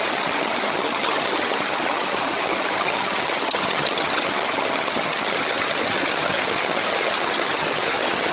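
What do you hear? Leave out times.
Shallow river running over rocks: a steady, even rush of water.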